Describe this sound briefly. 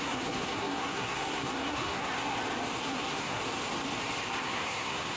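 Car-wash pressure washer running steadily: the pump motor and the high-pressure water jet hissing as it sprays the underside of a car.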